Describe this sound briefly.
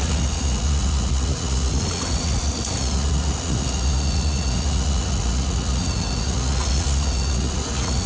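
A fishing boat's engine running steadily with a low hum, while a faint high whistle wavers up and down over it.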